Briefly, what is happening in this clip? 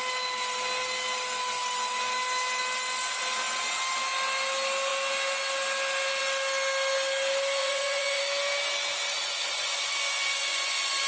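Compact trim router running at high speed with a steady whine, its bearing-guided flush-trim bit cutting the overhanging edge of a formica laminate sheet flush with the tabletop. The pitch wavers slightly as the bit works along the edge.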